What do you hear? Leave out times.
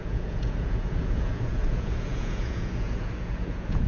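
Car driving on wet beach sand, heard from inside the cabin.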